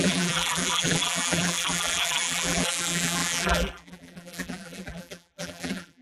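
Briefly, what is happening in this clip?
Electric hand mixer beating butter and sugar in a bowl. It starts in three short bursts.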